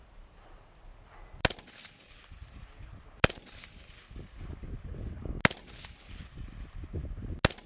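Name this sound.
rifle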